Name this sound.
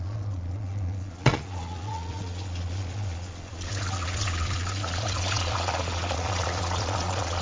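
water pouring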